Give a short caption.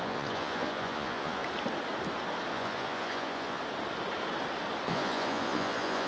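Steady rushing of a fast, high-flowing river around a drift boat.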